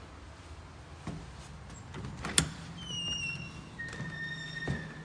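Apartment front door unlatching with a sharp click, then its hinges squeaking in two drawn-out high squeals as it swings open. A low steady hum comes in with the click.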